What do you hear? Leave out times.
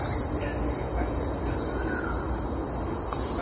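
A steady, high-pitched chorus of forest insects, holding several constant pitches without a break.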